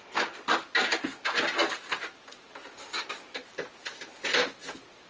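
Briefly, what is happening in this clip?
Plastic handling noises from loading a peritoneal dialysis cycler.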